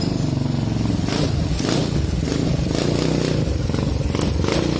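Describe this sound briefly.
Honda CBX Twister's single-cylinder four-stroke engine, built up to 330cc, running at idle.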